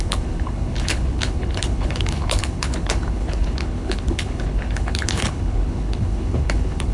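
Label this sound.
plastic wrapper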